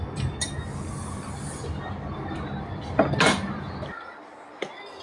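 Steady background rumble with a single sharp clink about three and a half seconds in; the background then drops away abruptly, leaving a few faint ticks.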